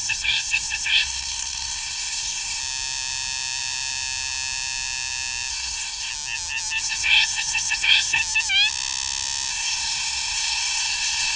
Soundscapes > Nature
Recorded in Chiang Rai, Thailand. 2015. With recorder Sony PCM D50 <3.